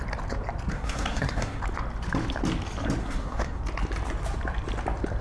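Pit bull eating a wet breakfast of beef, cucumbers and quail eggs from a bowl: irregular wet chewing, smacking and clicking, several a second.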